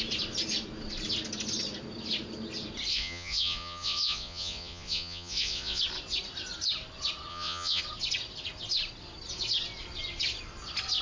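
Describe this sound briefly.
Songbirds at a nest chirping.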